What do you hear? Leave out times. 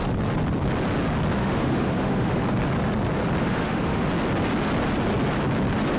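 Wind rushing over the microphone of a camera on a touring motorcycle at road speed, with engine and road noise beneath.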